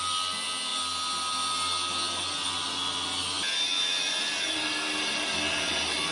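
Angle grinder cutting through the steel anchor bolts that fix a vending machine to its base: a continuous grinding of the cutting disc on metal with a steady whine, the sound changing character about three and a half seconds in.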